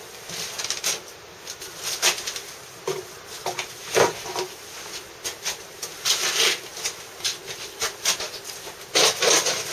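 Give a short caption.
Flower pots being set down and shifted among other pots, with bare pruned twigs rustling against them.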